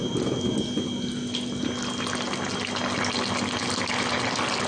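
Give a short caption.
Chicken curry simmering in the juices released by the chicken, with faint bubbling and many small crackles.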